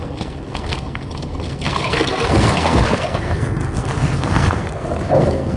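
Water running from a hose into a large plastic bin of foaming FAM 30 disinfectant, with splashing and sloshing as a measuring jug is rinsed in it; the water gets louder about one and a half seconds in.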